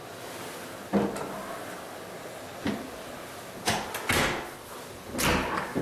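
Interior door being handled: a series of knocks and latch clicks, about six in all. The loudest two come about four and five seconds in, each with a short ring.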